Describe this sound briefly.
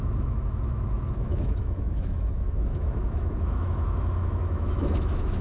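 Semi truck's diesel engine running steadily with road noise as the truck drives, with a few short clicks and rattles.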